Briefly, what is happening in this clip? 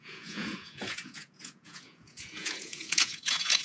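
Velcro battery straps and the battery tray being handled.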